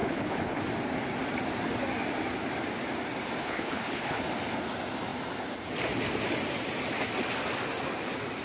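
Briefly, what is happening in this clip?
Steady rushing of sea waves and wind.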